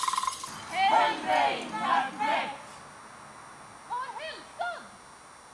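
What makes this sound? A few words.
voices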